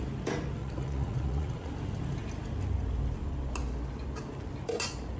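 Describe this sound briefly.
A spoon knocking against cookware while loosening and spreading cooked rice into a biryani layer.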